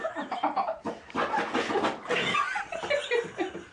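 People laughing and chuckling in short, broken bursts.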